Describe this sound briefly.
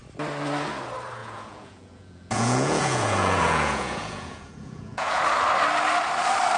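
Drift cars' engines revving up and down while their tyres squeal through slides, in several short shots cut together so the sound changes abruptly a few times.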